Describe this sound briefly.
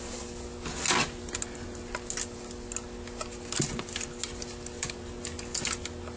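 Scattered light metallic clicks and taps of a screwdriver and fingers working the choke linkage loose on a Rochester Quadrajet carburetor.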